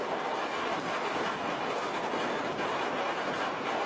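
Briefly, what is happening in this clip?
Dense, unbroken crackling of countless firecrackers and fireworks going off all over a city at once, the many pops merging into a steady din.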